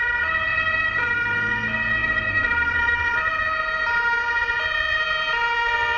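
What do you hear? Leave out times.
German two-tone emergency sirens (Martinshorn) on ambulances, evenly alternating between a high and a low pitch.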